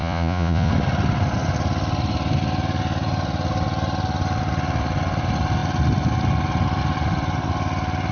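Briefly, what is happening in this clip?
Motor Sich MB-6 walk-behind tractor's engine running steadily under load, pulling a reversible plough through garden soil.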